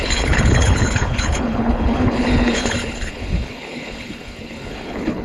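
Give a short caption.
A Trek Roscoe 8 hardtail mountain bike rolling over a dirt trail: tyres rumbling over rough ground and wind on the microphone. Over this comes a fast, high-pitched buzz of clicking in several stretches, the rear freehub ratcheting while the rider coasts. The clicking stops when the rider pedals.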